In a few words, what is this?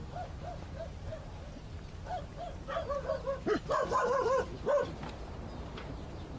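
dog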